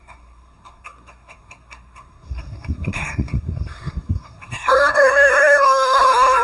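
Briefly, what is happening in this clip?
Rooster crowing and chickens clucking.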